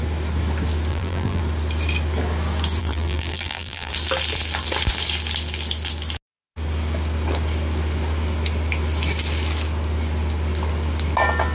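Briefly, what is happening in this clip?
Whole spices (cumin, chana dal, peppercorns, dried red chilli, coriander seeds) frying in a little oil in a steel kadai, a steady light sizzle over a low hum.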